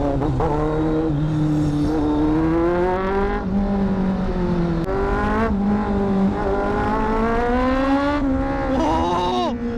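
Benelli TNT 600i inline-four with an aftermarket exhaust accelerating hard through the gears. Its pitch climbs and drops back at each upshift several times, then falls quickly just before the end.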